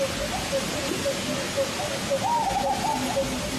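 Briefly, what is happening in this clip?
Animal calls.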